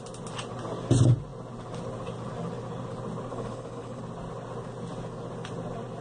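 Craft-table handling noises over a steady low hiss: a light click near the start, then a short knock on the tabletop about a second in as the hot glue gun is put down.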